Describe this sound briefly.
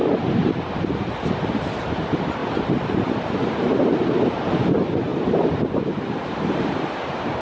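Wind on the microphone over the steady wash of ocean surf breaking on the beach.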